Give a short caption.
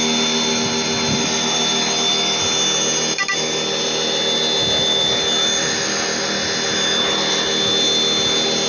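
Electric pressure washer running steadily, its motor hum under the hiss of the spray jet.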